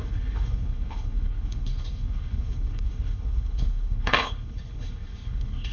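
Small metal laptop parts and tools being handled on a repair bench, with two sharp clinks, one at the start and a louder one about four seconds in, plus a few faint ticks, over a steady low background rumble.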